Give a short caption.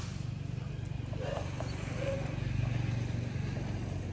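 Animal calls over a steady low hum.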